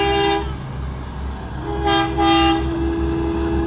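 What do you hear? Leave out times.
Semi truck's air horns blowing long, chord-like blasts over a diesel engine's low rumble as the truck passes.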